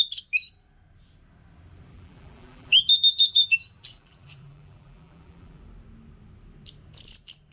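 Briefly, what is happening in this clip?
Orange-headed thrush singing.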